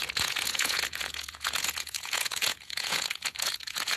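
LEGO Minifigures foil blind bag crinkling as it is squeezed and kneaded between the fingers to feel the parts inside: a run of irregular crackles.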